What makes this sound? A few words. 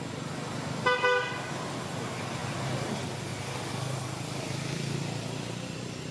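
vehicle horn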